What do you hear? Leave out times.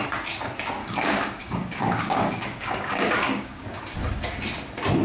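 A dog eating dry kibble off a tiled floor: irregular short crunches and clicks as it chews and steps about.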